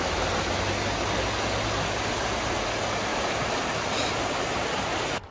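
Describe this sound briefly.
Steady rush of a fast river running over a stony bed.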